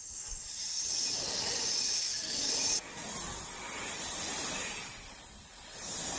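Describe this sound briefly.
A steady, loud hissing noise with no clear pitch.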